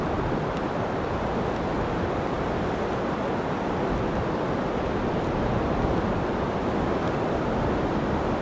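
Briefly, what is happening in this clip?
Strong tropical storm wind rushing steadily, swelling slightly in gusts, with wind buffeting the microphone in a low rumble and surf mixed into the noise.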